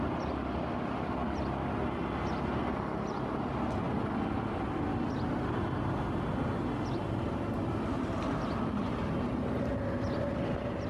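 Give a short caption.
ATR 72-600 turboprop taxiing on the runway.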